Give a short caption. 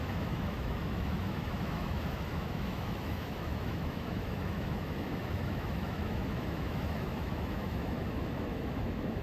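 Steady, loud rushing roar of steam venting from hot pyroclastic-flow deposits where rain water has reached the buried hot material: secondary, steam-driven (phreatic) activity.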